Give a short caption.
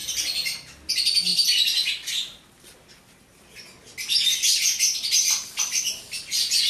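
Plastic fabric-softener sachet crinkling loudly in repeated bursts as it is handled and cut open with scissors.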